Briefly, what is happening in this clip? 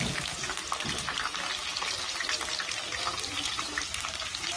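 Stuffed okra sizzling and crackling steadily in hot oil in a steel kadai, stirred with a wire mesh strainer.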